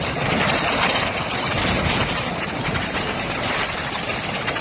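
Heavy surf breaking against rock cliffs, with churning whitewater rushing through the cove and spilling off the rock ledges: a loud, steady roar of water that swells slightly a couple of times.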